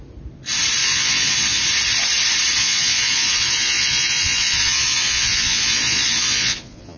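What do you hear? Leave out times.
Aerosol spray can of cleaner sprayed onto a diesel engine. A few short squirts come first.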